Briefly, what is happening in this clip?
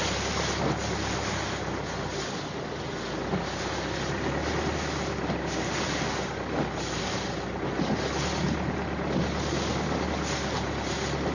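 Thai long-tail boat under way at speed: a steady engine drone under the rush of water along the hull, with frequent slaps of water and wind buffeting the microphone.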